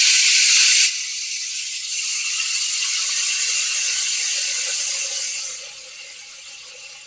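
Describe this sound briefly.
Rainmaker toy, a clear tube of coloured plastic spirals, tipped so its beads trickle down with a steady rushing hiss.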